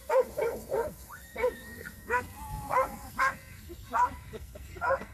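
Dog barking over and over, about a dozen short sharp barks at uneven intervals. One high, steady squeal is held briefly about a second in.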